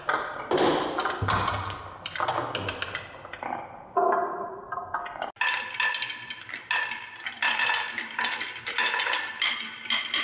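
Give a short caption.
Marbles rolling down wooden marble-run tracks, clicking and knocking against the wood.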